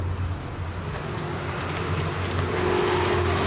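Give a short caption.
A car going by on the street.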